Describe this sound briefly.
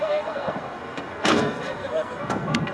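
Voices of players calling and shouting across an outdoor football pitch.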